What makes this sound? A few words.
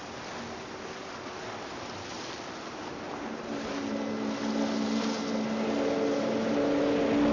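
motorboat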